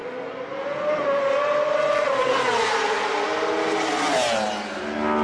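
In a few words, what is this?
motorcycle engine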